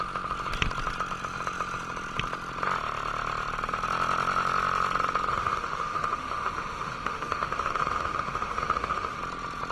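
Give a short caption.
Ported two-stroke motorized-bicycle engine under way.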